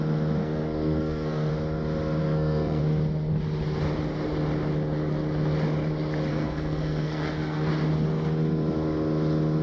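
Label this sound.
outboard motor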